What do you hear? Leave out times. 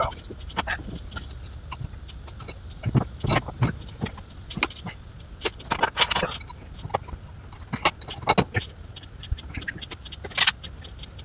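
Scattered light clicks, knocks and scrapes of metal parts as a zero-turn mower's front caster wheel is slid onto its axle and fastened.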